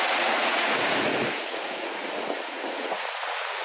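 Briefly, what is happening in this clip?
Ocean surf breaking and washing up the beach in swells, with wind rumbling on the microphone.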